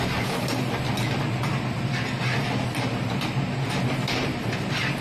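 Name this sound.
spoon in pan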